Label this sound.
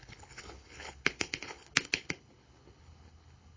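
slime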